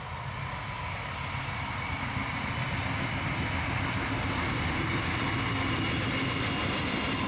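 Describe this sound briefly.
JR Freight EF200 electric locomotive hauling a freight train, approaching and passing.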